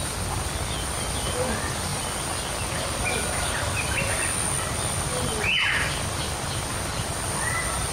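Outdoor ambience: a steady high-pitched insect drone with scattered short bird chirps, and one louder call sweeping downward about five and a half seconds in.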